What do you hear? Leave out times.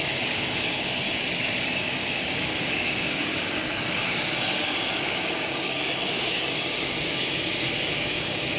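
3D-printer filament extrusion line running, with a steady rushing whir of its air-cooling fans and motors and a faint steady hum underneath.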